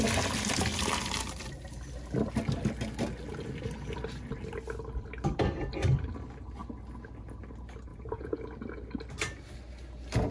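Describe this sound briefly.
Hot water and boiled rice vermicelli poured from a pot into a plastic colander.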